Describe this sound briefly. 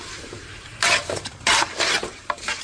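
Food sizzling in a hot pan while a utensil stirs it, scraping and knocking against the pan several times.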